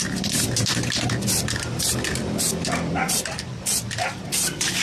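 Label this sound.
spray paint can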